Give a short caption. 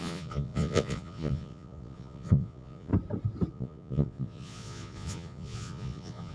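A car driving slowly over a rough sandy dirt track, heard from inside the cabin.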